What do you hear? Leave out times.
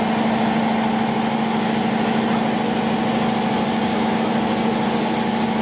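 A steady engine drone with a strong low hum and no change in pitch, with faint voices underneath.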